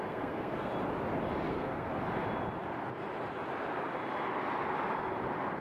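Jet airliner engine noise, a steady rush that swells slightly about five seconds in as an aircraft passes.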